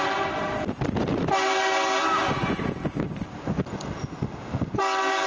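Truck-mounted train horn sounding three short blasts of a multi-tone chord: one right at the start, one about one and a half seconds in, and one near the end.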